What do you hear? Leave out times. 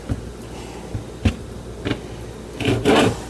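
Kitchen knife cutting food, knocking against the cutting surface.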